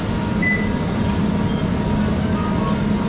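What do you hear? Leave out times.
Supermarket interior ambience: a steady low rumble with a faint continuous hum, with a few brief, faint high beeps scattered through it.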